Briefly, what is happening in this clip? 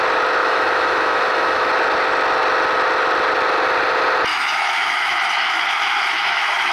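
Clark portable sawmill running.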